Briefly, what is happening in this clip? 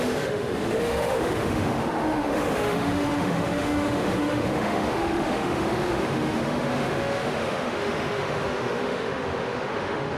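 Pack of hobby stock race cars running laps on a dirt oval, their engines rising and falling in pitch as the cars power through the turns and down the straights.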